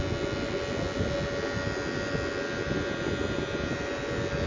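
Wahl cordless hair clipper buzzing steadily as its blade is worked against the hair at the back of the head, blending out the line of a fade.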